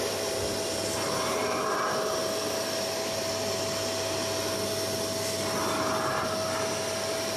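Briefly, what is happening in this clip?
Spray-extraction vacuum cleaner running steadily with a constant motor whine, its clear upholstery nozzle drawn in slow strokes over a carpet car mat.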